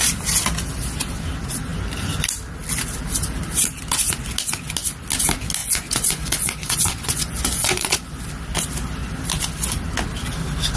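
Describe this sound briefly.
A tarot deck being shuffled by hand: quick flurries of crisp card clicks and flicks with short lulls, and cards being laid down on the table.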